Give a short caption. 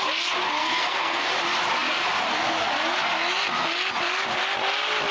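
Drift cars sliding sideways: engines revving up and falling back again and again over continuous tyre squeal.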